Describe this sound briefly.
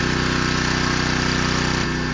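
Small portable gasoline generator running steadily, a constant engine hum that holds its pitch throughout.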